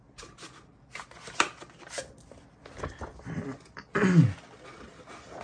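Paper instruction booklet rustling and scraping as it is handled and slid out of a cardboard kit box, a string of short crinkles. About four seconds in comes a brief vocal sound that falls in pitch.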